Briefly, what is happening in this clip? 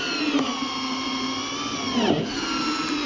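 Intertool cordless drill-driver driving screws through a plywood jig into a log: two quick trigger blips.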